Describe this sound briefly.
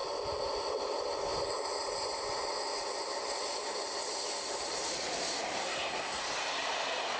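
ČD class 150 electric locomotive (150 203-8) and its passenger coaches running past.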